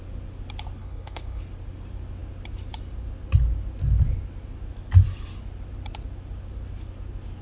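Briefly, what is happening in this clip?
Computer mouse clicks and a few keystrokes, about a dozen sharp irregular clicks spread out.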